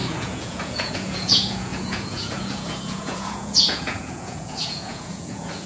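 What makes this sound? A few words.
bird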